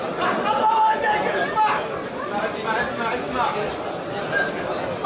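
A crowd of men's voices talking and calling out over one another, with louder raised calls about a half and one and a half seconds in.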